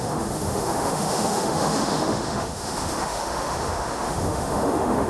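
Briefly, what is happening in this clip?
Wind rushing over the camera's microphone while skiing downhill, mixed with skis hissing and scraping over packed, groomed snow.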